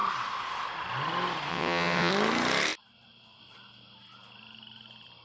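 A vehicle engine accelerating, its pitch rising under a loud rush of noise that cuts off suddenly about two and a half seconds in.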